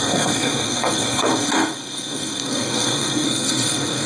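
MSR WhisperLite stove burner running steadily on 91% isopropyl alcohol through a K jet drilled out to about 0.8 mm, giving a low even hiss, with a blue flame. Two light knocks come about one and a half seconds in.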